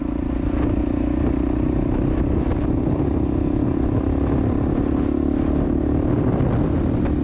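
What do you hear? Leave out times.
Motorcycle engine running at a steady cruising speed, heard from on the bike with wind and road noise.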